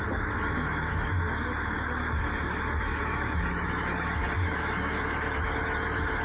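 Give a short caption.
JCB backhoe loader's diesel engine running steadily at low revs.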